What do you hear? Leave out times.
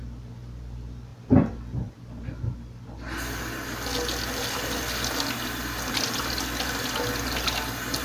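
Kitchen faucet running into a stainless steel sink.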